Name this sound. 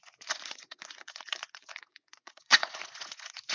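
card pack wrapper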